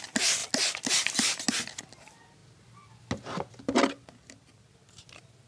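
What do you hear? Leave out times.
Hands rubbing and scrubbing a man's wet hair in a vigorous head massage: fast, even strokes in two long bouts.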